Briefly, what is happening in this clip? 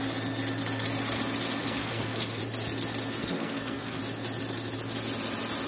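Garlic colour sorting machine running.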